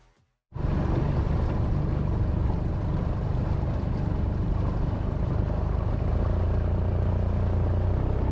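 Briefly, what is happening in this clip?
Skiff's outboard motor running with the boat under way, along with the rush of wind and water.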